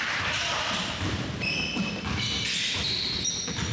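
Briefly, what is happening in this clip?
Indoor basketball game: the ball thudding on the court, short high sneaker squeaks, and players' voices.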